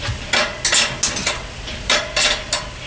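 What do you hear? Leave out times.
Steel wrench tightening the nuts on the bolts that hold the mould of a steel concrete block moulding machine: a run of irregular metal clicks and clinks, with a few louder knocks.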